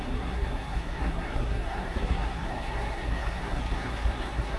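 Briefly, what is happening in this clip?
Lorry engines idling close by, a steady low rumble.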